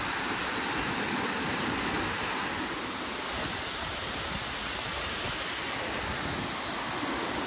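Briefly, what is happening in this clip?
Waterfall pouring over rock ledges into a plunge pool: a steady, even rush of falling water.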